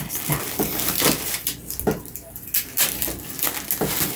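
Bubble wrap being handled, rustling with irregular short sharp crackles; the sharpest comes about three seconds in.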